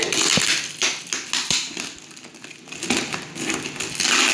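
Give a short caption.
Cardboard parcel wrapped in plastic packing tape being handled and picked at by hand: irregular crinkling and scraping of tape and cardboard in short bursts, with a couple of sharp taps.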